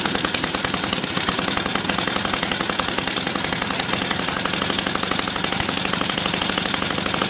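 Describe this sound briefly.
Two-stroke petrol rock drill running, its piston hammering in a rapid, steady rattle.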